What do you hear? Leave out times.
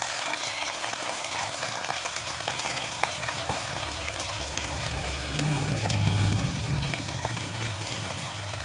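Beef and macaroni sizzling steadily as they are stir-fried in a pan.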